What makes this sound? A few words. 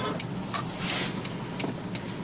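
turn signal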